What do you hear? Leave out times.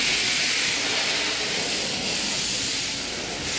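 Steam hissing from the LNER A3 Pacific locomotive Flying Scotsman.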